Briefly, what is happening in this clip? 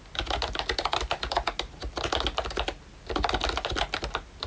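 Continuous typing on a ROYCHE Disney Mickey Mouse retro membrane keyboard with round typewriter-style keycaps.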